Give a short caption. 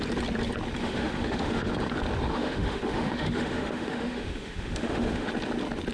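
Mountain bike riding fast over a rough trail: wind rushing over the microphone and the bike rattling.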